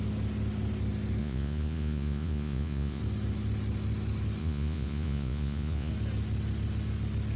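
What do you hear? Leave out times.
A 1950 Beechcraft Bonanza's six-cylinder Continental E-185 engine and propeller in flight, heard from inside the cabin as a loud, steady drone with an even low hum and no change in pitch.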